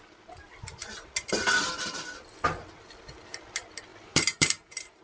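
A metal dish clinking and scraping against a large metal pot as cooked rice is scooped. A scraping swish comes about one and a half seconds in, and a quick cluster of sharp clinks comes near the end.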